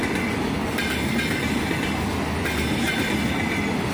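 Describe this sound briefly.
A 3ES5K "Ermak" three-section electric locomotive passes close by.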